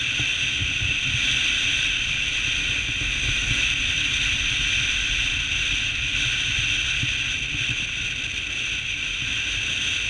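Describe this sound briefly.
A car driving on a gravel road, heard from a camera mounted outside on the bonnet: steady wind rushing over the microphone over a low rumble of tyres on gravel.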